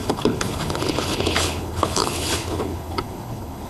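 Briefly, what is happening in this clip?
Pliers gripping and tugging at the old communication wires inside a plastic LiFePO4 battery case, trying to pull them free.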